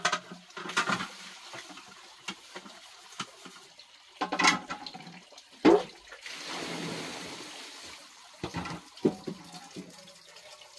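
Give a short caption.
Split wood and bamboo sticks knocking and cracking as they are laid on a small wood fire and shifted about, with a few sharp cracks and a short stretch of rushing noise.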